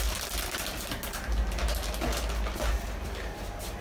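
Plastic bag of shredded mozzarella crinkling and crackling as it is handled and shaken over the dish. The crackles come thick and fast for the first second or so, then thin out to scattered single clicks.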